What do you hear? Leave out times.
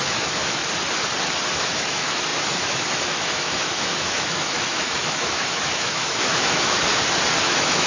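Waterfall.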